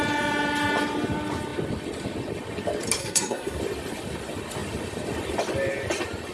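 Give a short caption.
Running noise of an Indian Railways express coach heard at its open door: a steady wheel-on-rail rumble with scattered sharp clicks.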